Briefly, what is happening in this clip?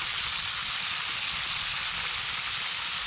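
Bacon-wrapped spruce grouse strips sizzling steadily in hot bacon grease in a cast iron skillet.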